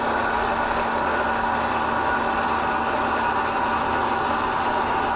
Electric trailer jack sounds like an electric winch, lift or door actuator